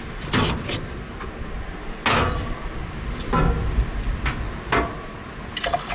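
Clicks and knocks of a Jetboil camp stove being taken apart by hand: the insulated cooking cup unclipped from its burner and fuel canister and the plastic lid pulled off. About six sharp knocks, the loudest about two seconds in.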